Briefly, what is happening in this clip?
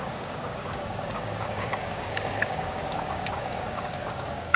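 Red-legged partridges calling softly at the decoy's cage, a low wavering chatter, with many scattered sharp clicks.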